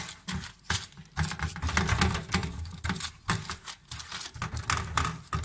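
Gloved hands pressing and spreading dough in a parchment-lined baking tray, making irregular taps, clicks and rustles.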